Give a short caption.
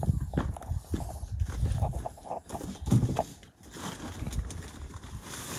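Handling noises as wooden logs are carried and stacked on a pile: a few sharp knocks of wood.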